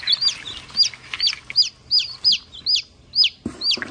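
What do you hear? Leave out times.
A box of newly hatched chicks peeping nonstop: many short, high-pitched cheeps overlapping, each dropping in pitch, easing off briefly a couple of times.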